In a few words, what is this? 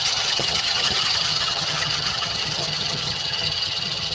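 model steam train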